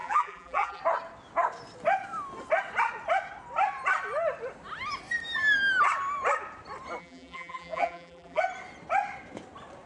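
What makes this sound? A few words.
dog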